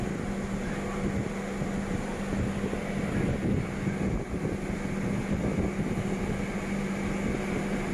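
Steady drone of the passenger ship KM Dorolonda under way: a constant low engine hum over a rushing noise, with wind buffeting the microphone.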